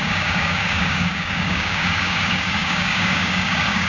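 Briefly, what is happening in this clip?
Claas Lexion 760 TT combine harvester working under load as it harvests maize with a nine-row Geringhoff corn header: a loud, steady drone of engine and machinery that holds constant throughout.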